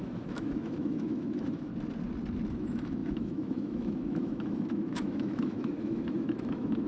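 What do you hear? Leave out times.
Miniature railway train running along its track: a steady rumble with a few sharp clicks.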